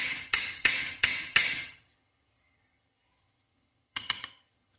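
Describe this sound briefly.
Small steel hammer tapping rapidly on the back of a laminated Japanese plane blade held on a steel anvil block, metal on metal with a bright ring to each tap: uradashi, peening the blade's back to push the hard steel edge out.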